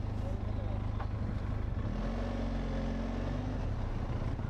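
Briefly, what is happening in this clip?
Benelli TRK 502X's parallel-twin engine running as the motorcycle rides a winding uphill road, its pitch rising and falling several times as the throttle opens and closes.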